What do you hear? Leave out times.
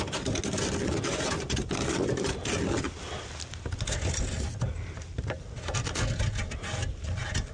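Pencil scratching on OSB sheathing as it traces round the circular holes of a metal mounting template, with irregular short scrapes and rubs.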